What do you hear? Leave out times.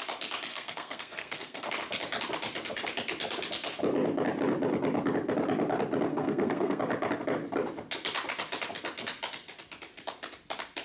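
One person making a body-percussion rainstorm.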